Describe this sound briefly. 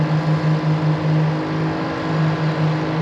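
Twin Detroit Diesel 6-71 two-stroke diesel engines of a Euclid TC-12 crawler dozer, held at high revs while the dozer pushes dirt into a stockpile.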